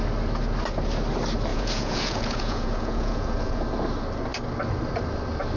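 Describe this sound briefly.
Cab interior of a DAF LF truck rolling slowly on a wet road: steady diesel engine hum and tyre noise. A few sharp clicks and knocks come through.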